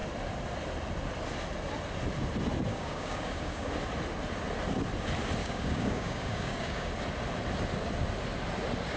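Wind buffeting the microphone over the steady rush of water from a passenger ferry's bow wave and wake as it passes close by.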